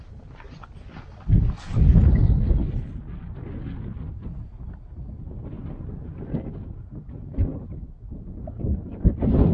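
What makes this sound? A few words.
wind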